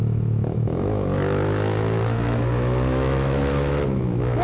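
Honda CBR150R's single-cylinder engine breathing through a Daytona GP Taper aftermarket exhaust, heard from the rider's seat as the bike accelerates: the exhaust note climbs steadily for about three seconds, then drops, with a quick rise and fall near the end.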